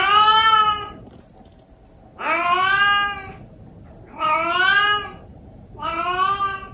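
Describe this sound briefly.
A cat meowing over and over.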